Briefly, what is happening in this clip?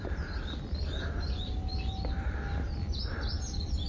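Wild birds singing: scattered high chirps.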